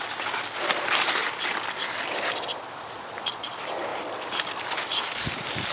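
Rustling of large zucchini leaves as the plants are pushed aside, with irregular swells of rustle and a few light ticks.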